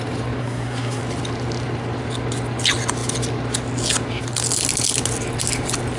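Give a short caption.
Brittle old paper insulation being peeled and torn off a loudspeaker field coil's cardboard bobbin.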